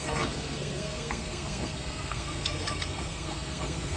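Steady factory background hum with a few light metallic clicks as gloved hands work a screw on the press's stainless steel chute bracket, about half a second in and again near three seconds in.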